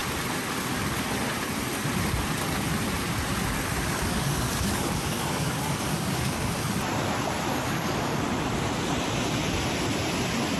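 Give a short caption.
Spring water gushing up and running over rocks in a stream, making a steady rushing sound.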